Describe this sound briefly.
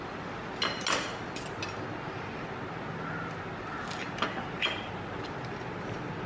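Cutlery clinking against a ceramic plate: sharp clinks in three pairs.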